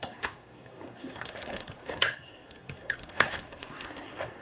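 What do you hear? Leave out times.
Metal tools, a kitchen knife blade and small screwdrivers, clicking, knocking and scraping against the hard plastic case of an external hard drive as they are pried into its seam.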